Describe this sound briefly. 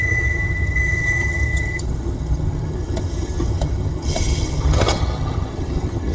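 Car sounds: a sharp click.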